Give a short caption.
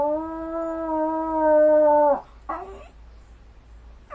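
Jack Russell terrier howling: two long howls.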